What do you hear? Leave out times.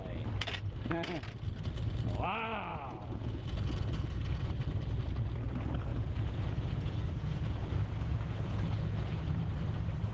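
A boat's engine runs steadily under a handful of short, excited shouts from the people on board as a fish is reeled in and netted.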